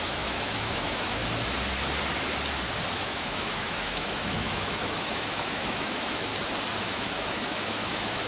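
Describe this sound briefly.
Steady rain falling in a continuous hiss.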